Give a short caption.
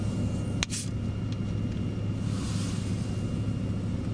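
Steady low hum inside a vehicle with its engine running. A few clusters of low thumps and brief hissing gusts of wind-driven rain against the windshield come through it.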